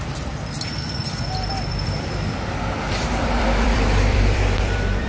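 A motor vehicle's engine running with a low rumble, growing louder about halfway through, with a few light clicks over it.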